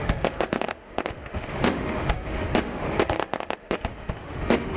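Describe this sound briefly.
Aerial firework shells bursting in a dense barrage: many loud, sharp bangs in quick succession, overlapping over a continuous din of reports.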